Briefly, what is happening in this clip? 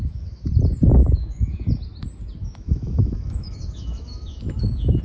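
Songbirds singing in the surrounding trees: repeated short phrases of quick high notes, several times over.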